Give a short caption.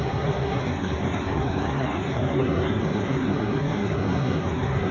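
Cummins QSX15 inline-six diesel driving a 500 kW generator, running steadily at rated speed with no load on it: a constant drone with a steady high whine over it.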